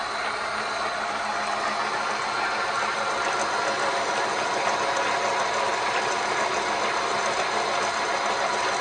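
Mikron 102-05 gear hobbing machine running steadily, its hob cutting a helical gear dry in an aluminium blank: an even mechanical whir with a low hum and a faint high whine.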